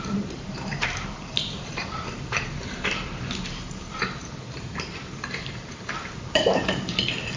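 Close-miked eating of spaghetti in tomato meat sauce: wet chewing and mouth clicks, and a metal fork clinking and scraping on a ceramic plate as noodles are twirled, loudest about six and a half seconds in.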